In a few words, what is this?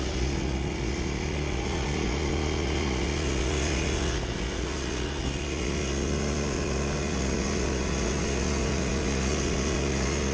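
ATV engine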